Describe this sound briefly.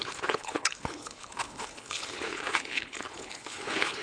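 Close-miked biting into and chewing a cheeseburger: a continuous run of small crunches and mouth clicks.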